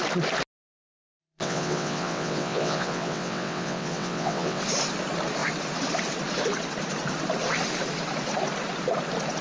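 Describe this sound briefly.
River water flowing steadily around the wading angler, an even rush with faint scattered ticks.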